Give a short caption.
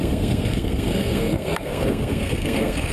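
Steady low rush of wind buffeting the microphone of a camera carried by a skier moving fast downhill, mixed with the hiss of skis running over snow.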